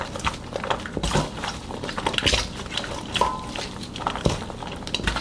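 Gloved hands tossing and shaking apart squeezed, blanched water dropwort (minari) in a stainless steel bowl: rustling of the damp greens with light clicks and taps against the bowl.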